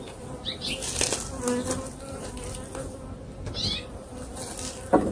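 Honey bees buzzing faintly around a hive, with one passing close by about one and a half seconds in.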